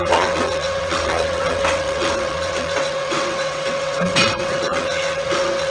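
Steady electrical hum of an idling stick welder, with a few light knocks and clicks. The sharpest knock comes about four seconds in.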